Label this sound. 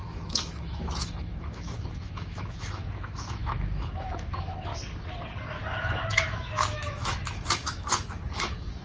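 rooster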